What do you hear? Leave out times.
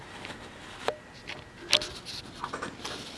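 Märklin BR 74 model steam locomotive and its wagons rolling slowly on the track: a light rubbing, scratchy running noise with irregular small clicks, and a few sharper knocks.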